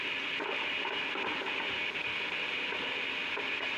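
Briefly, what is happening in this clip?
Distant fireworks crackling and popping over a steady hiss, heard through a railcam's microphone stream.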